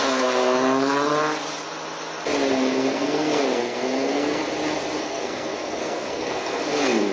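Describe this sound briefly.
Forage chopper (chaff cutter) running and shredding fresh green grass stalks: a steady machine hum over the rushing noise of cutting. The hum dips in pitch and recovers several times as bundles of stalks are fed in and load the machine.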